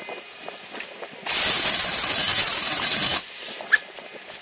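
Brushless cordless angle grinder (DeWalt DCG414) with a cut-off wheel biting into metal: a loud, hissing cut of about two seconds that stops abruptly. Near the end comes a short, sharp metallic clink.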